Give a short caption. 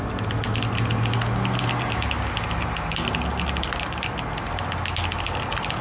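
Steady fast typing on a mechanical keyboard with lubed Tribosys 3204 switches, a carbon half plate and stabilizers lubed with Super Lube: a continuous stream of key clacks with a few short pauses.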